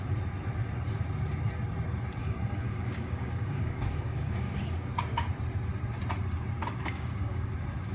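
Steady low rumble of restaurant room noise, with a few light clicks in the second half as wooden chopsticks tap against the cast-iron platter and ceramic side dishes.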